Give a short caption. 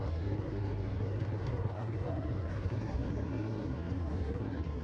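Dirt late model race cars with Chevrolet 602 crate V8 engines running laps on a dirt oval, their engines a steady loud drone.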